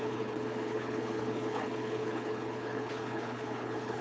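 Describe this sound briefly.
Steady electric hum, like a motor or fan running, holding one constant tone throughout.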